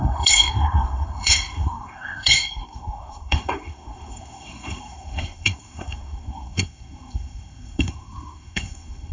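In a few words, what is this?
hammer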